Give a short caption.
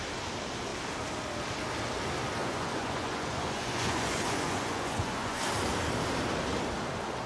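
Sea waves washing onto the beach.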